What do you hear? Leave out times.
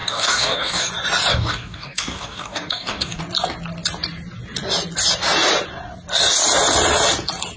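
Noodles slurped from a bowl of soupy broth.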